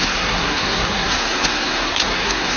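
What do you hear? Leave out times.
Steady rush of a nearby river. A few light clicks and rustles come from a person moving about on dry leaf litter.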